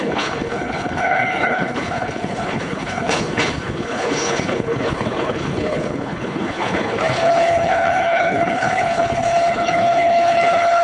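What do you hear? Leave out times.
Gakunan Railway 7000 series electric railcar running, heard from inside the car: a steady rumble with sharp clicks of the wheels over the rail.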